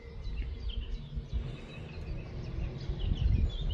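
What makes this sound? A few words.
birds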